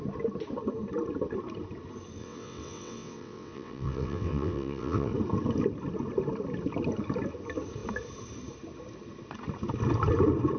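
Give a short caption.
Underwater ambience.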